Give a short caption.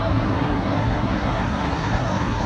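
Steady outdoor background noise: an even rushing hiss over a low rumble, with a constant low hum running under it.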